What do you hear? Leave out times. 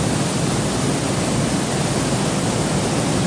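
Coffee-processing factory machinery, a belt-driven bean grader and blower, running with a steady, even noise and no distinct knocks or rhythm.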